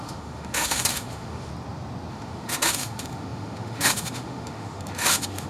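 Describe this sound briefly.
Batoning kindling: a wooden baton knocking on the spine of a knife driven into a small block of wood. The sharp knocks come in clusters of three to five.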